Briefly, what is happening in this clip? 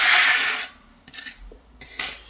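Handling of a metal lock cylinder.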